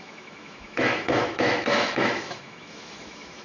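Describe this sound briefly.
Machete blade chopping and carving into a wooden stick rested on a wooden post.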